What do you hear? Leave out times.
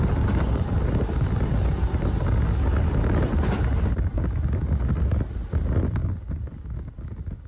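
Running noise of the B.B.BASE train heard from inside the carriage at speed: a loud, steady rumble of wheels on rails with a rushing noise.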